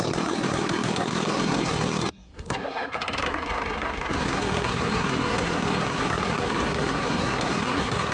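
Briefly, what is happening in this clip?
Small electric motor of a homemade miniature circular saw spinning its toothed metal blade with a loud, steady whir.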